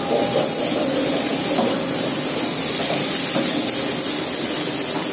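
Red lentil, onion and tomato mixture sizzling in a pan with a steady hiss while a spatula stirs it.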